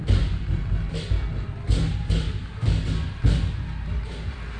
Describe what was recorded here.
Traditional temple festivals, Binaural recordings, Sony PCM D50 + Soundman OKM II, ( Sound and Taiwan - Taiwan SoundMap project / SoundMap20121115-8 )